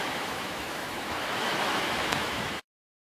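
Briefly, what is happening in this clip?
Storm wind and heavy rain, a steady rushing noise.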